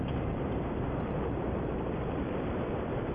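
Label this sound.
motorcycle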